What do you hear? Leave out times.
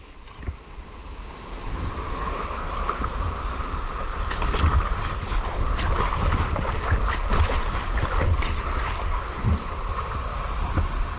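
Steady rush of stream water in a rocky canyon, with wind noise buffeting the microphone.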